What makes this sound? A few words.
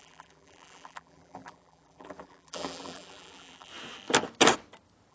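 electric motor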